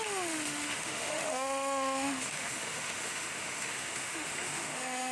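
Steady rain falling on a garden of potted plants, with a voice humming a few long drawn-out notes over it.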